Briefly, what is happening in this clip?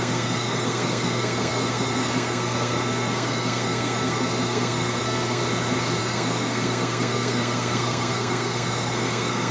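Monarch engine lathe running steadily, its spindle turning a turbocharger housing in the chuck: a steady machine hum with a couple of faint ticks.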